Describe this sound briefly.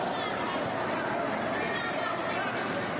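A basketball being dribbled on a gym's hardwood-style court.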